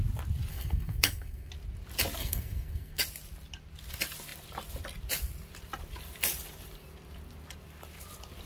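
Dry wooden poles knocking together as they are picked up and handled, with rustling and footsteps in dry brush. Sharp knocks come about once a second, then thin out and fade over the last few seconds.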